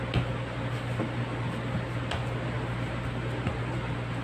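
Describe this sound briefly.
Hands pressing and patting dough on a plastic chopping board, giving a few light taps and clicks.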